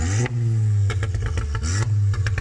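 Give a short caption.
Volkswagen Golf 7.5 GTI's turbocharged 2.0-litre four-cylinder free-revved again and again, about eight quick blips, through an Armytrix turboback exhaust with the particulate filter and catalytic converter removed. Each rev falls back with pops and crackles on the overrun from a burble/crackle tune.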